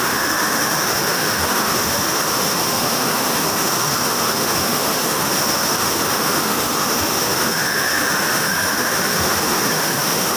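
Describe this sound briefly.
Insects trilling outdoors: a steady high-pitched trill.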